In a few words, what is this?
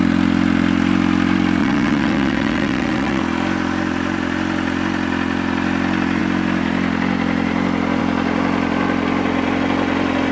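motorcycle engine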